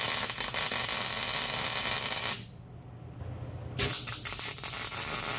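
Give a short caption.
MIG welder arc crackling and hissing as it lays beads on the steel ram mount.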